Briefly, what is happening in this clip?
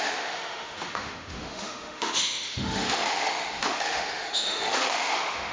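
Squash rally: the hard rubber ball cracks off rackets and thuds against the front and side walls at an irregular pace, with sneakers squeaking on the wooden court floor, all echoing in a large hall. Spectators' voices murmur underneath.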